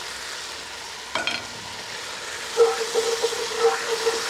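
Onions, peppers and tomato paste sizzling in a hot cast-iron Dutch oven while being stirred, with a short scrape about a second in. A steady hum joins about three seconds in.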